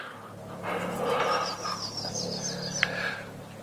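A man's quiet, breathy laughter with no words, with a faint high bird call repeating in the background through the middle.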